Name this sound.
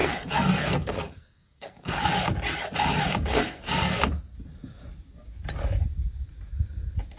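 chainsaw file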